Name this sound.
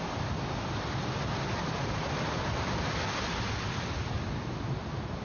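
ocean waves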